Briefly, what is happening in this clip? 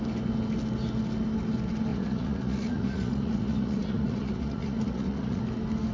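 A steady low hum over faint even background noise, with no distinct strokes or knocks.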